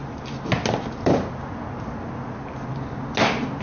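Hand tools and a plastic terminal block being set down and picked up on a work board: a few light clicks, a sharp knock about a second in, and a louder sharp knock a little after three seconds.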